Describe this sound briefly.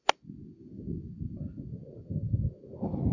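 A golf club strikes a ball off an asphalt cart path with a single sharp crack. Right after it comes a low, uneven rumble of wind on the microphone.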